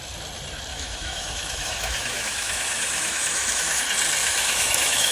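Garden-scale model train, a small locomotive pulling a line of wagons, coming out of a tunnel and running past on its track, its running noise growing steadily louder as it approaches.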